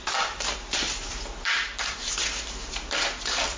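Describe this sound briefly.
A tarot deck being shuffled by hand, an overhand shuffle: a quick, irregular run of soft card flicks and slaps, with a few louder snaps here and there.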